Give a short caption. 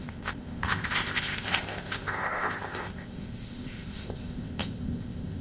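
A cat eating dry kibble crumbs off a tray: scattered short crunches and clicks.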